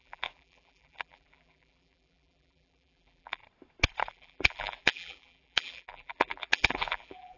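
Dry brush and grass crunching and snapping as someone pushes through cover on foot. There are two lone snaps early, then dense irregular crackling from about halfway on. A brief steady tone sounds near the end.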